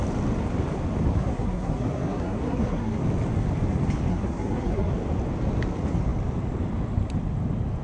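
Steady wind noise rushing over the microphone of a camera on a moving bicycle, with a few faint clicks in the second half.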